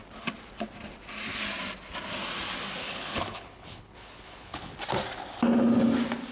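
Rolled paper sheets slid out of a cardboard mailing tube and unrolled, giving a papery rustle with a few light knocks from the tube. A short, louder sound comes near the end.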